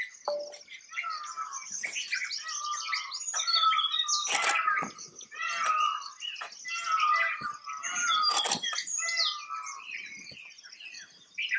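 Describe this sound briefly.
Wild birds chirping and calling continuously in dry forest, many overlapping short chirps and trills.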